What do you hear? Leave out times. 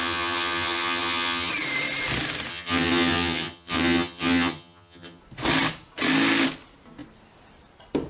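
Parkside cordless drill/driver in screwdriver mode driving a screw into a wall plug in a hollow brick.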